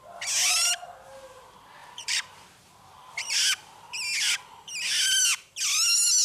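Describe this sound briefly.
Juvenile long-tailed shrike (cendet) giving its begging calls ("loloan"): runs of short, high, repeated notes.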